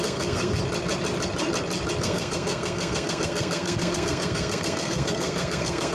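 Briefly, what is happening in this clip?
Punam domestic sewing machine running steadily.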